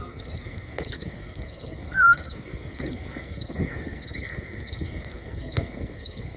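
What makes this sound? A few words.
cricket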